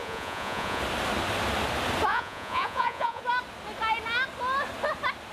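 Heavy rain falling steadily. From about halfway through, a string of short, high, rising voice-like sounds comes over it.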